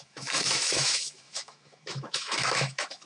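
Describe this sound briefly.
A cardboard hobby box of trading-card packs being torn open, and the foil packs pulled out and set down on a glass counter. It comes as a run of short tearing, rustling and tapping sounds.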